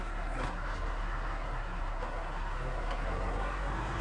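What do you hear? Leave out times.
Tractor engine running steadily, heard from inside the cab, its note shifting a few times.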